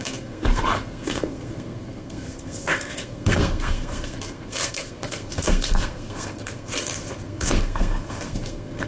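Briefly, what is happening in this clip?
Trading cards and their packaging being handled: irregular soft rustles, clicks and taps.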